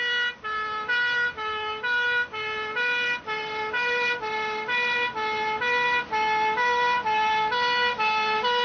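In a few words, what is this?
siren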